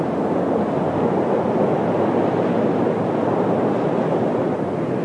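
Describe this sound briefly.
Sea surf washing on a shore: a steady rushing noise with only slight swells in level.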